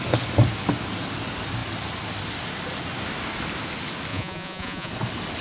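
Water spraying onto a hot steel anvil, hissing steadily as it flashes to steam. A few short knocks come in the first second.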